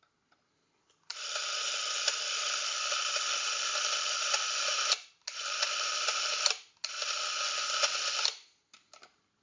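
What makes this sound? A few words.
camera motor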